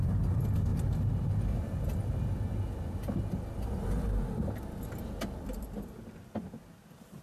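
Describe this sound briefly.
Car being driven along a road and slowing to a stop.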